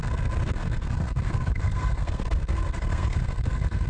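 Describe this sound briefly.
Canadian Pacific GE diesel freight locomotive running at speed, heard while pacing it from a moving vehicle alongside: a loud, steady low rumble of wind and road noise under an even, humming drone of several tones.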